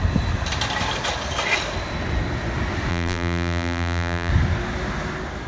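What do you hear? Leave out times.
Road traffic with city buses and cars passing.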